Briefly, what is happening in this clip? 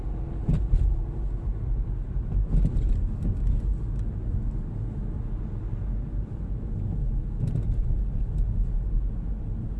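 A car driving in town traffic: a steady low rumble of engine and tyre noise, with a few short knocks from bumps in the road.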